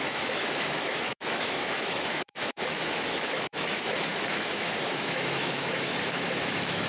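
Steady rain falling on leafy foliage, an even hiss that cuts out for an instant a few times. A faint low hum joins about five seconds in.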